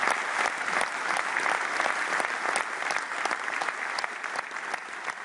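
Audience applauding, loud at first and gradually dying down.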